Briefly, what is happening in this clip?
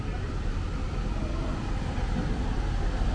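Steady city street noise with a deep rumble, and faint voices in the background.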